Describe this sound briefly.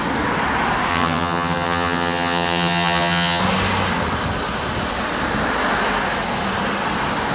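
Road traffic on a bridge: a car passes close by.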